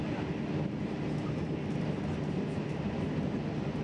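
JR Central 313 series electric multiple unit running along the line, heard from inside the front car: a steady running noise of wheels on rail and motors. A faint steady tone sits in it during the first couple of seconds.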